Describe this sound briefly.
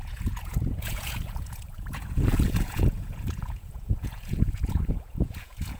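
Bare feet and hands splashing and sloshing through shallow water in uneven bursts.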